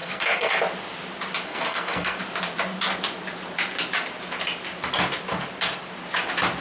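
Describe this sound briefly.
Typing on a Microsoft Natural Ergonomic Keyboard 4000.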